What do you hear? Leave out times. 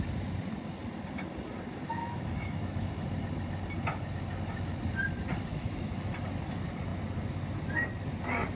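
A road vehicle on the move: a steady low engine and road rumble.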